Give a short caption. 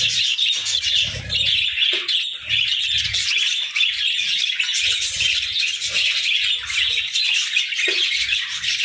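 A flock of budgerigars chattering and chirping without a break, with irregular low thumps and flutters from wings underneath.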